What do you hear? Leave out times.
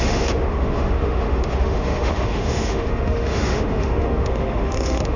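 Steady low rumble of city traffic noise.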